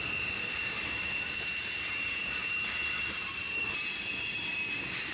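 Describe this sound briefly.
Loaded Herzog ballast hopper cars of a rock train rolling past.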